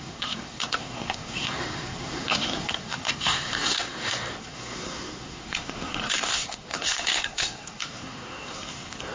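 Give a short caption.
Walther PPQ M1 9mm pistol being reassembled by hand: the slide fitted onto the polymer frame and worked, making several clusters of sharp metal-and-plastic clicks and short rattles.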